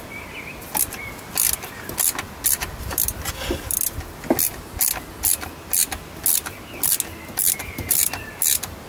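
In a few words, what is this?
ratchet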